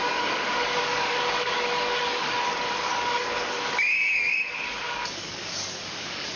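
Railway train noise: a steady hiss with a thin high whine, and a short warbling whistle about four seconds in. The noise drops a little soon after.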